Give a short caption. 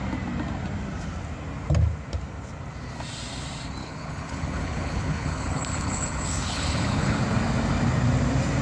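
Mack GU garbage truck's diesel engine running under the load of its Leach 2R-III rear-loader packer, with loud bangs and cracking as a mattress and trash are crushed in the hopper and a cart is knocked against it.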